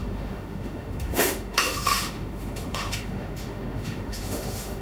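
Metal spoons clinking and scraping against ceramic plates as people eat, a handful of short separate clinks and scrapes.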